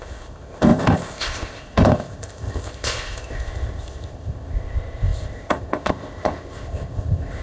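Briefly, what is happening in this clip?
Plastic side cover of an inverter generator being worked loose and pulled off by hand: scattered clicks, knocks and rattles, with a few louder knocks.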